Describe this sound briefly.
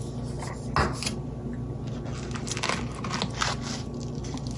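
Hands handling a raw ribeye on a plastic cutting board.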